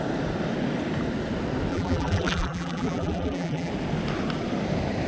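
Ocean swell surging and washing against a rock ledge, with wind buffeting the microphone throughout.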